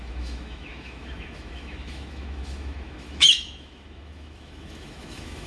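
Rose-ringed parakeets giving a few faint chirps, then one short, shrill screech about three seconds in, the loudest sound, over a steady low hum.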